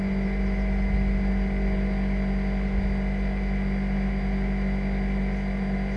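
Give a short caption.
A radio-controlled model container ship's electric drive motor whines steadily under throttle, heard from on deck, with a high steady tone and a low hum.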